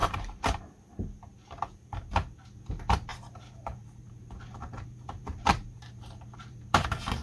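Irregular plastic clicks and taps from a Dell Inspiron 5570 laptop's palm-rest case being handled and pressed along its edges, with a louder group of clicks about seven seconds in.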